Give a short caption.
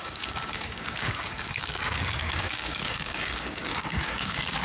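Small toy car pushed by hand across carpet close to the microphone: its wheels and the fingers scuff and rustle on the pile in an uneven noise that rises and falls, with low bumps.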